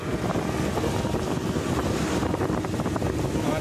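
Wind buffeting the microphone of a passenger on a moving motorcycle, with steady engine and road noise underneath.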